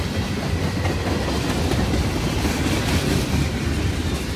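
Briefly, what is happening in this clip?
Freight cars rolling past: steel wheels running on the rails in a steady, continuous noise, with occasional clicks.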